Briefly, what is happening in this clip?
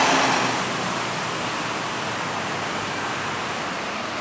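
Diesel city buses running and pulling away.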